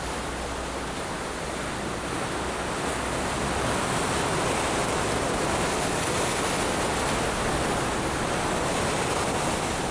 石城魚港, Toucheng Township - sound of the waves
On the coast, Sound of the waves
Zoom H6 MS mic+ Rode NT4
Yilan County, Taiwan, 21 July